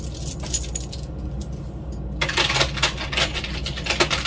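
A metal bead necklace on a link chain clinking and jangling as it is handled and put aside: a few scattered clinks at first, then a dense run of small metallic clinks from about halfway through.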